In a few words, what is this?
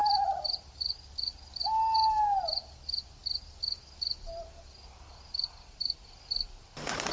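cricket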